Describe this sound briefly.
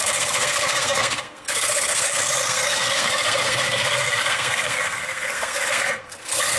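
Large wood lathe running, with a hand-held turning tool scraping into the spinning wooden blank. It makes a steady hum under a rasping cut.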